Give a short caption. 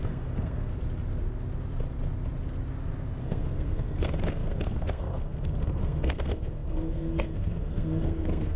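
Small wheels of an electric kick scooter rolling over brick pavers: a steady low rumble broken by many sharp clattering knocks as it runs over joints and metal drain grates.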